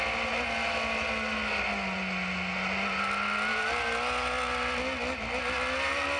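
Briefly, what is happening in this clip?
A BMW S1000RR's inline-four engine at speed, its pitch rising and falling as the revs climb and drop through the corners, with wind rushing over the microphone.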